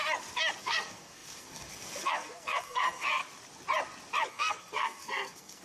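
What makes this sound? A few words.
dog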